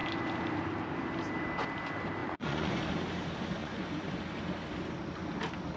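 Engine idling steadily, with wind on the microphone. A thin steady high tone stops about a second in, and the sound cuts abruptly about two seconds in to a stronger, lower idle hum.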